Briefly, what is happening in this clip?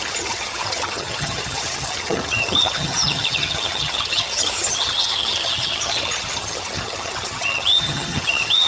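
Small birds chirping, short upswept calls in quick runs, over a steady outdoor hiss, with a few low thuds.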